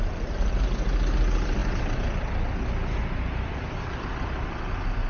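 Street traffic: a motor vehicle passing out of sight, its engine and tyre noise loudest about a half to one and a half seconds in and then slowly fading, over a low rumble.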